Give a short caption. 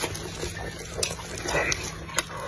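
Close-miked chewing and lip-smacking of a man eating lettuce-wrapped pork with kimchi and spicy noodles. Wet smacks and crunches repeat irregularly throughout.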